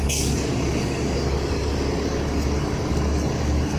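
Steady low outdoor background rumble, with a brief hiss about half a second in.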